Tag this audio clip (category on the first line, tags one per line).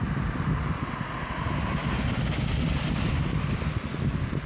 Soundscapes > Urban
car
city
driving
tyres